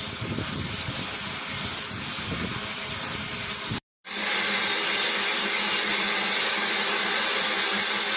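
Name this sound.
steam locomotive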